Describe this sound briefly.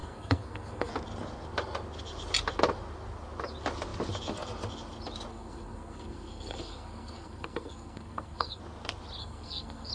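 Scattered light clicks and knocks from hands working a motorcycle tyre-changer tool on the wheel.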